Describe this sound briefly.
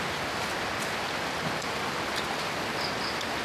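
Steady rain falling, an even hiss throughout, with a few short sharp clicks scattered through it.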